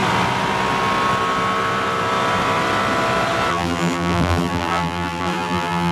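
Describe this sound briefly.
Lamborghini Huracán GT3 EVO race car's V10 engine, heard from inside the cockpit at racing speed.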